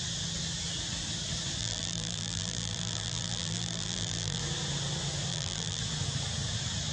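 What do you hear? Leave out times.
Steady forest ambience: an even high hiss like insects droning, over a low rumble, with no monkey calls standing out.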